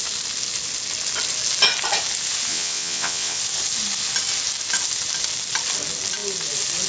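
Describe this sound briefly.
Cubes of A5 wagyu sirloin sizzling on a steel teppanyaki griddle in a steady hiss. A few sharp clicks of the chef's metal spatula and knife on the steel stand out.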